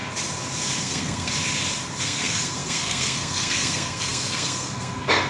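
Stepper motor turning under keypad position control, a hissing whir for about five seconds that then stops. A single sharp click near the end, over a faint steady high whine.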